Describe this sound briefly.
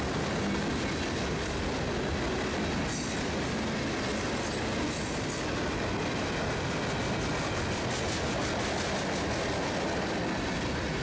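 Freight cars of a long mixed freight train rolling past at speed: a steady clatter of steel wheels on rail, with clickety-clack over the rail joints and a few brief high squeals from the wheels.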